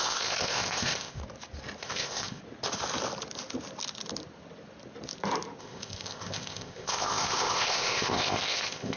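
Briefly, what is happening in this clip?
Hands rummaging through a box of starch packing peanuts and handling crinkly brown paper product bags and paper. The rustling and crinkling comes in irregular bursts with short quieter pauses.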